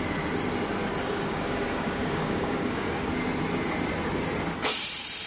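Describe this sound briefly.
Hot bar bonding machine running through a pressing cycle with a steady hum.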